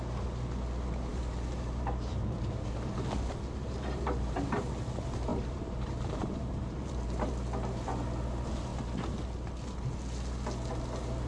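A party fishing boat's engine humming steadily, with wind on the microphone and the wash of the sea.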